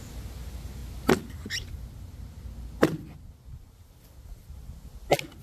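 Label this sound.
hatchet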